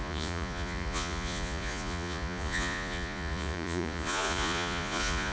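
Badminton rackets striking a shuttlecock: a sharp smack about three and a half seconds in (the serve) and a second one less than a second later. Lighter clicks and a brief shoe squeak on the court floor come before them, over the hall's steady low hum.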